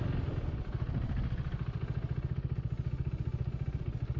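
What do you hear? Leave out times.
KTM RC 390's single-cylinder engine running at low revs with an even, fast throbbing beat.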